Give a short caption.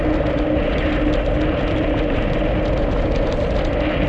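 Mountain bike rolling fast downhill on a snowy, icy road.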